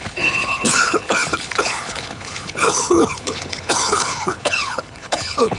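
A man coughing and spluttering in short, separate fits, drenched with gasoline from a pump hose.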